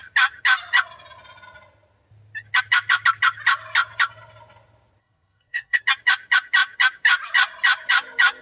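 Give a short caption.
Wild turkey calling: three loud runs of rapid, sharp notes, each trailing off into a fainter, lower rattle.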